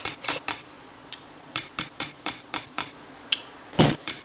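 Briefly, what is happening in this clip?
Battery spot welder firing through a handheld copper-electrode pen, a series of sharp snaps in quick clusters as nickel strip is welded onto the cells of a lithium-ion battery pack to make the series connections.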